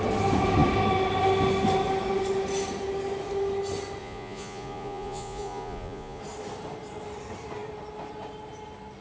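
A train running on rails, with a drawn-out steady tone over clattering and clicks, fading away.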